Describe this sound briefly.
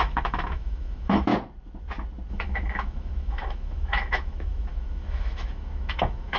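Hand tools and metal fork parts being handled on a workbench during a bicycle suspension fork teardown: scattered light clicks and knocks.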